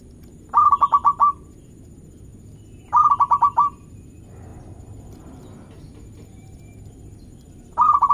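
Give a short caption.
Zebra dove (perkutut) cooing.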